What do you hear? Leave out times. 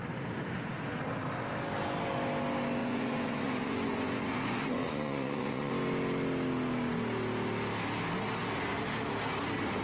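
V8 muscle cars accelerating hard side by side at highway speed in a roll race, heard from inside a car with wind rushing past. The engine note sinks.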